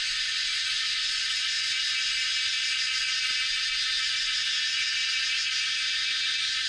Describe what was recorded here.
Cicadas cry, Binaural recordings, Sony PCM D100+ Soundman OKM II